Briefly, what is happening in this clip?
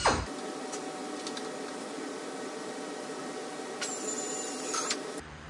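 High-speed pneumatic drill whining as the bit bores through the thick aluminum spar cap, the pitch dipping as it bites.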